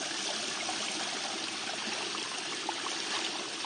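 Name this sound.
stream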